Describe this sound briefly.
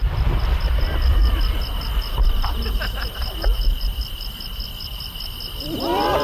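A large aerial firework shell, a No. 10 (about 30 cm) chrysanthemum, launched from its mortar with two sharp thumps.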